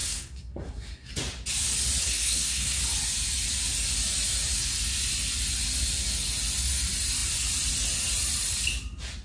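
Aerosol can of hydro dipping activator spraying in a steady hiss over the film in the dip tank, activating it. The spray breaks off for about a second near the start, then runs again until shortly before the end.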